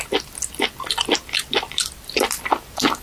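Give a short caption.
Close-miked chewing of raw webfoot octopus (jjukkumi).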